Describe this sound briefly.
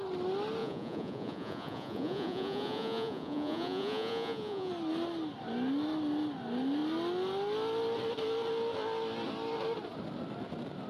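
Drift car engine revving hard while drifting.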